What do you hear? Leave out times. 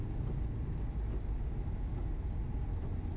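Cabin noise of a 2009 Subaru WRX S at speed on a wet track: the turbocharged flat-four engine is pulling hard under a steady low rumble of road and tyre noise. The car speeds up to about 60 mph.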